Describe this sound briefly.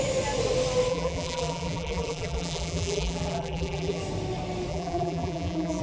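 Queensland Rail electric multiple unit heard from inside the carriage: the traction motor whine falls steadily in pitch as the train slows, over a constant rumble of wheels on the track.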